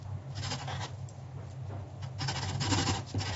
Writing with pencil
draw, drawing, paper, pen, pencil, scribble, scribbling, write, writing